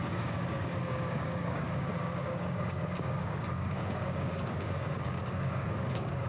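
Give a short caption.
Tractor's diesel engine running steadily at an even pitch.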